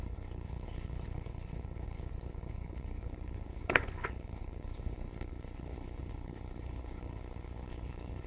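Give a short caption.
Steady low hum of room noise.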